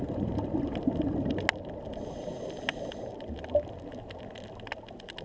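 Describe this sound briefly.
Scuba diver breathing through a regulator underwater: a short hiss on each inhale.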